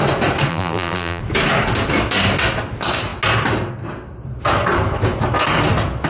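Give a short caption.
Old hand tin snips cutting through a corrugated metal roofing panel: stroke after stroke of crunching, scraping metal as the blades bite and the sheet flexes.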